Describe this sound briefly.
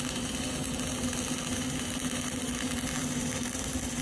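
Flux-cored arc welding with CO2 shielding gas, running a cap pass on a horizontal (2G) groove joint: the arc burns continuously with a steady crackling hiss and frequent sharp spatter crackles over a steady low hum.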